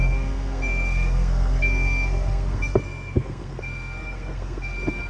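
Warning beeper of a truck-mounted crane sounding a steady high beep about once a second over the running engine. The engine drops away about halfway through, and a few sharp knocks sound.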